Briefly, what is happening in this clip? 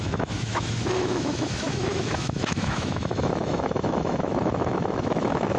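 A car driving along a road, heard from inside.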